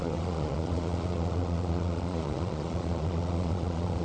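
A boat's engine running steadily under way, a constant low drone, with wind rushing over the microphone and water along the hull.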